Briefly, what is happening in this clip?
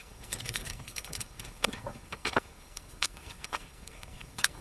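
Small metal hardware on a bank of LiFePO4 cells, such as bus bars and terminal parts, clinking and rattling in short clusters, with scattered sharp clicks, as the connections are handled.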